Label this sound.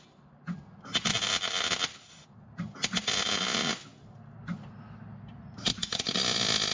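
welder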